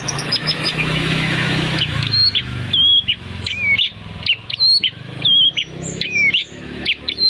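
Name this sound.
shrike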